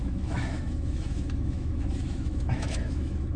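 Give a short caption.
Steady low rumble of a car idling, heard from inside the cabin, with a few short noises over it.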